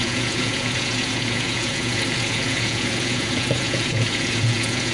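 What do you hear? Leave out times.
Beef steaks sizzling steadily in butter and oil in a frying pan.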